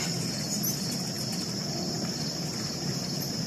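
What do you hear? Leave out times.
Steady high-pitched chorus of insects, with faint short ticks scattered through it.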